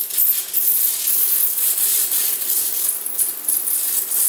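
Multiplaz 3500 plasma torch burning its 50% alcohol fuel mix while warming up: a hiss with fast, irregular crackling.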